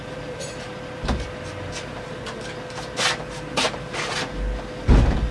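Scattered knocks and rustles of someone moving about and handling objects off-camera, with a louder thump about four and a half seconds in, over a faint steady hum.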